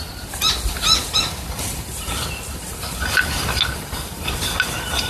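A few faint bird chirps about a second in. Then three light, sharp clicks of a handheld horn or antler knapping tool against stone, the last one ringing briefly.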